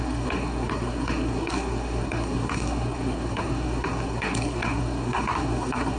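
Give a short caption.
Light metallic clicks and taps, scattered irregularly, as a padlock plug, its pins and small tools are handled on a pin tray, over a steady low hum.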